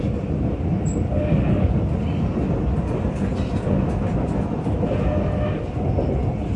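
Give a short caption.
Kawasaki Nippon Sharyo C751B metro train running, heard from inside the carriage: a steady rumble of wheels on rail.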